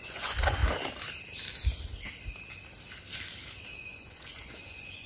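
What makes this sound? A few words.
footsteps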